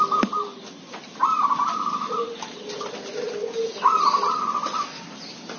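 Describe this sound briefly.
Caged zebra doves cooing, several birds calling back and forth in short repeated phrases that overlap one another.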